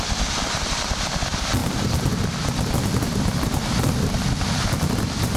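Aerial fireworks in a rapid barrage (star mine): many overlapping shell bursts and booms merging into a continuous rumble, with dense crackling that thickens from about one and a half seconds in.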